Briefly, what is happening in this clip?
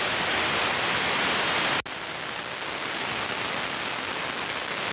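FM radio static: steady hiss of an empty channel on a smartphone FM tuner scanning between stations, cut by four brief dropouts as the tuner steps up the dial.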